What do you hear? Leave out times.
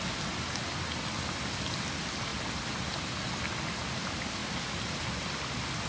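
Battered pieces deep-frying in hot oil in a small camping pot on a portable gas canister stove: a steady sizzle.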